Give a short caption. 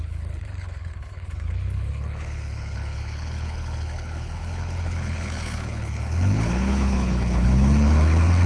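Jeep Wrangler YJ engine running at low revs as it crawls through deep ruts.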